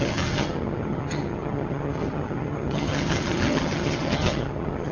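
Sewing machine stitching in two runs, the first stopping under a second in and the second starting about three seconds in and lasting about a second and a half, with a low hum between them. It is topstitching through a garment and its lining along a square neckline.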